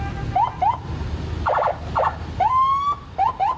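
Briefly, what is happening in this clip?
Vehicle siren giving short rising whoops, several in quick pairs.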